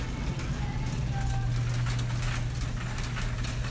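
Supermarket background noise: a shopping cart rattling and clicking as it is pushed along, over a steady low hum.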